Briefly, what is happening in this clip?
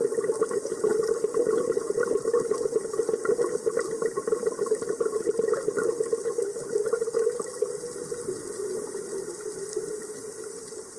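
Scuba diver's exhaled air bubbling from the regulator, heard underwater.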